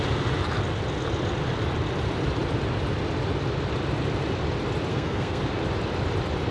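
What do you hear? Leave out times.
Steady, even roar of typhoon-swell surf breaking along the beach, with wind on the microphone.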